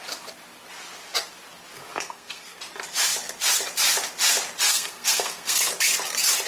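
Trigger spray bottle misting water onto a paper towel laid over seeds: a quick run of short hissing squirts, about two or three a second, starting about halfway through. Before that there are a few light ticks and paper rustles.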